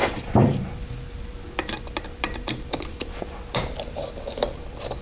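Large Phillips screwdriver turning threadlocked screws out of a metal flange: scattered light metallic clicks and scrapes, with a dull knock about half a second in.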